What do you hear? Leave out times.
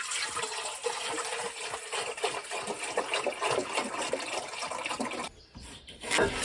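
Water from a barrel's tap runs steadily onto potatoes in a colander as they are rinsed by hand.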